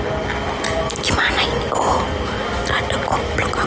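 Soft rustling and clicking of a wired earphone cable and its plastic packaging being handled, in several short hissy bursts from about a second in.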